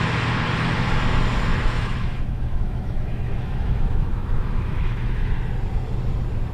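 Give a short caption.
Case IH Quadtrac 540's big six-cylinder diesel running under heavy load, pulling a deep ripper and disc harrow, with a steady deep engine note.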